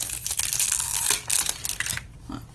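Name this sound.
plastic packaging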